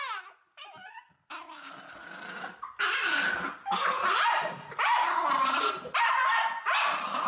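A dog gives a short whine, then a string of about five drawn-out barks, each lasting up to a second.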